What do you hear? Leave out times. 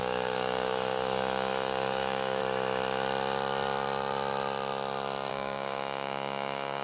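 Honda Biz scooter's small single-cylinder four-stroke engine held at high revs in a burnout, the rear tyre spinning against the asphalt.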